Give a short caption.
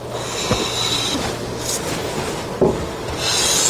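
A metal bench plane taking light shavings along the edge of a red oak board: about three rasping strokes, with a few knocks as the plane is lifted and set back down.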